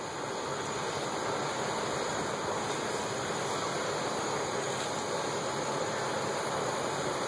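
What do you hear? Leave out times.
Steady rushing noise of firefighting at a house fire: the aerial ladder truck running and water streams from the hoses.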